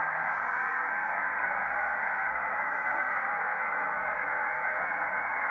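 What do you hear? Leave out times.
Steady hiss of band noise from a valve HF SSB transceiver's receiver (the KW2000A), cut down to the narrow voice passband, as it listens on the band after the operator has unkeyed.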